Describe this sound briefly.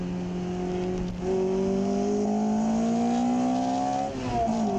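Lotus Elise's four-cylinder engine heard from inside the cabin. Its pitch climbs steadily under acceleration and drops sharply several times at gear changes and lifts off the throttle.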